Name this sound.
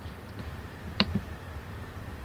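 computer mouse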